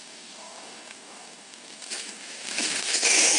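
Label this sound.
footsteps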